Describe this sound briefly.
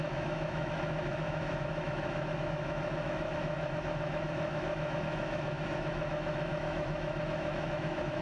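Race car engine pulling at a steady high speed, one unchanging drone with no shifts or revving, mixed with road and wind noise inside the stripped-out cockpit.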